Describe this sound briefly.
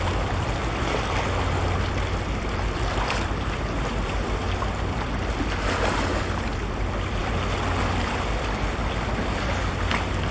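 Wind buffeting the microphone over the wash of water, with a steady low rumble underneath; no ship's horn is sounding.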